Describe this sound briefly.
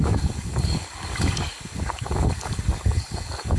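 Wind buffeting the microphone in an uneven low rumble, with wet river stones knocking together as they are turned over by hand.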